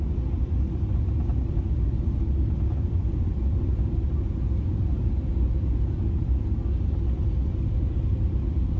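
Steady, loud, low rumble inside the cabin of a Boeing 777-300ER airliner: engine and airflow noise, unchanging throughout.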